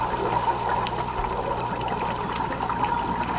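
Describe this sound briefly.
Underwater sound of a scuba dive heard through the camera's housing: a steady, muffled water rush.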